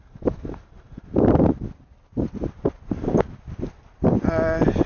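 Rustling and knocking noises close to the microphone, with a louder rush about a second in and a quick run of light clicks after it; a person's voice starts near the end.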